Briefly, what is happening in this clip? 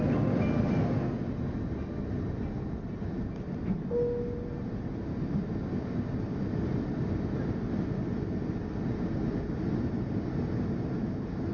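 Steady cabin rumble of an Airbus A330-300 airliner on approach, engine and airflow noise heard from a window seat beside the wing engine.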